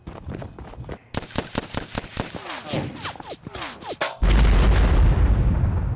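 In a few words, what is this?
gunfire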